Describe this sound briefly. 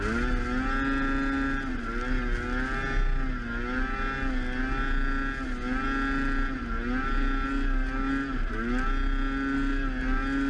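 Snowmobile engine running hard through deep powder, its pitch dropping and climbing back again and again as the throttle is eased and reopened.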